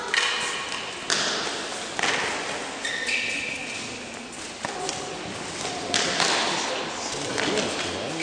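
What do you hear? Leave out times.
Tennis rally.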